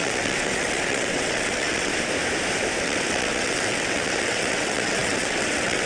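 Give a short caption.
Loud, steady rush of water pouring out of a large spill pipe into a river under heavy flow.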